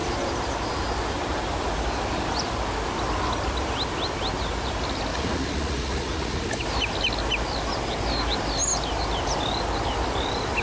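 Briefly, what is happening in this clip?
Common redshank calling in runs of short, sharp, evenly spaced notes.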